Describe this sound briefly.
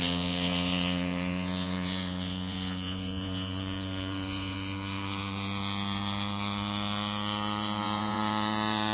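Radio-control aerobatic model plane's engine and propeller running.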